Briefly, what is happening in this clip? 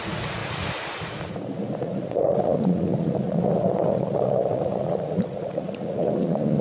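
Seaside wind and surf hiss heard above water.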